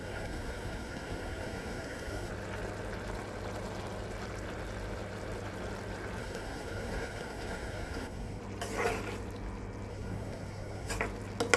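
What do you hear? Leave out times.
A spatula stirring cauliflower curry in a nonstick pan.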